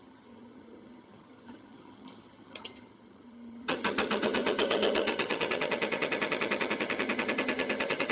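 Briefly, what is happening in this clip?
Excavator-mounted hydraulic breaker hammering with rapid, evenly spaced blows over a running engine.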